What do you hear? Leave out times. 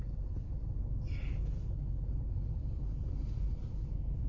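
Steady low rumble of a Mercedes-Benz car's engine and tyres while driving, heard from inside the cabin.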